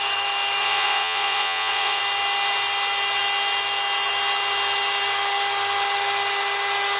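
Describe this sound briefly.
Wood router motor on a DIY CNC machine running at full speed with a steady high whine while its bit cuts a straight groove through a pine board.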